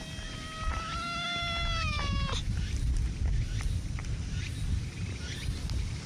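A cat meows one long meow lasting over two and a half seconds, holding its pitch and then dropping at the end; another meow begins just before the end.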